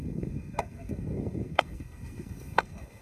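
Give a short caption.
Low rumble of wind on the microphone.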